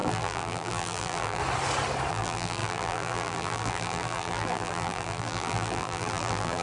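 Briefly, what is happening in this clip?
Fishing boat under way: its engine runs with a steady low hum under the rush of water along the hull and wind on the microphone.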